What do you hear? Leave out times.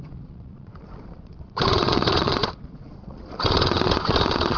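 Airsoft rifle firing on full auto at close range.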